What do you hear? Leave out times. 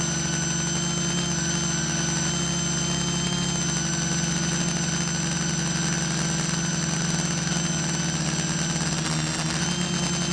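Multirotor drone's electric motors and propellers running steadily in flight, heard close up from its own onboard camera: a constant buzz with a thin high motor whine above it, its pitch shifting slightly now and then as the motors adjust speed.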